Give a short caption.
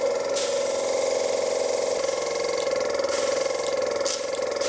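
Airbrush spraying paint, driven by a small compressor.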